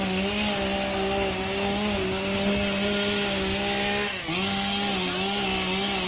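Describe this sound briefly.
A two-stroke chainsaw running at high revs, cutting a ventilation opening through a burning shingled roof. Its pitch dips several times as the chain bites into the roof.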